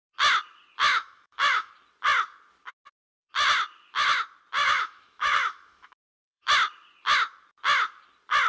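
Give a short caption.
Crow cawing in three runs of four harsh caws, with a short pause between runs. A brief rising whistle and a faint tap come first.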